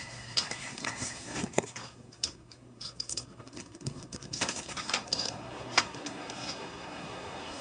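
Clicks and light rattles of fan cables and connectors being handled and plugged in, then from about six and a half seconds a steady airy whoosh of a Corsair SP120 High Performance 120 mm fan running at full speed with its voltage reducer removed.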